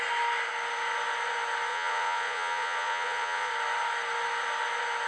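Irish A class diesel locomotive sound from a DCC sound decoder, playing through the model's small speaker while the locomotive stands still: a steady whir and hiss.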